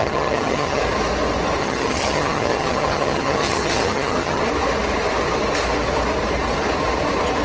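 Steady, loud mechanical din of fast-food kitchen equipment, with a low rumble underneath and a few short sharp clicks about two, four and six seconds in.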